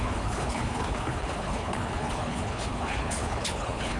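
A handful of light, sharp clicks and taps as canned green peas are emptied into a wire mesh strainer and the tin cans are handled, over a steady kitchen background hum.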